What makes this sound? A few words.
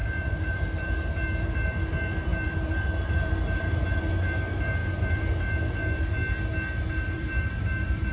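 freight train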